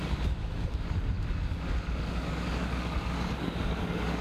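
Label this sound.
combine harvester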